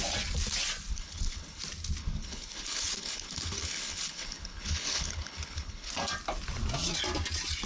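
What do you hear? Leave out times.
Footsteps rustling through dry grass and stepping into shallow muddy water, irregular crackles with a few sharper knocks.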